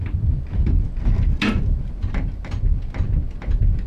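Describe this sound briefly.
Knocks, clicks and rustling from a person handling gear close to the microphone.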